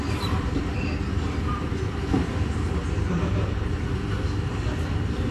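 Steady low background rumble with no distinct events, its level flat throughout.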